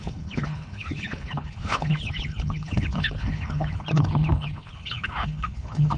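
A flock of four-week-old meat chickens peeping and clucking in many short, quick, overlapping calls.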